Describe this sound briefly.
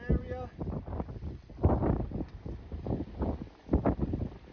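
Strong wind buffeting the microphone in uneven gusts.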